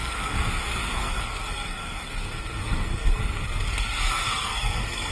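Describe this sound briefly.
Motorcycle riding in slow city traffic, heard from on the bike: a steady low engine rumble under wind noise on the microphone, swelling briefly a few times.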